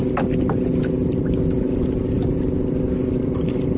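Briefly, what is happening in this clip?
A boat engine idling steadily, a constant even hum.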